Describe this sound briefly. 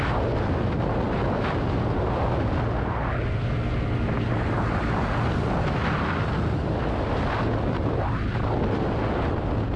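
Heavy wind buffeting on the microphone and road noise from a TVS Ntorq 125 Race XP scooter ridden at around 80 km/h, with a steady low rumble.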